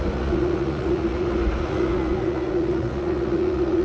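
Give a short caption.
Aircraft engines running at an airport, a steady roar.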